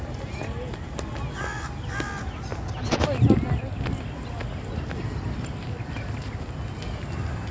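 People talking faintly in the background outdoors, over a steady low rumble on the microphone, with one brief louder low thump about three seconds in.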